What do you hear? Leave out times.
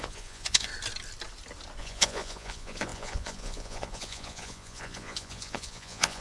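Irregular clicks, taps and a short scrape of hand work: channel-lock pliers and a hose clamp handled while a coolant hose is worked onto a plastic coolant reservoir.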